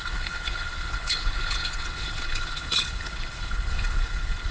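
Wind buffeting the microphone as a steady low rumble, with a few faint ticks and one sharp click about three seconds in.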